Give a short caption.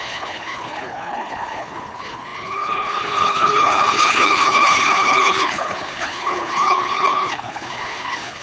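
High-pitched whine of a radio-control racing catamaran's Castle 2028 brushless electric motor at speed.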